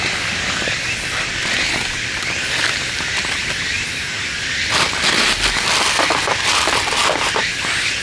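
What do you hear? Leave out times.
Water boiling in a metal cup pot over a small wood-gas stove, a steady hissing patter.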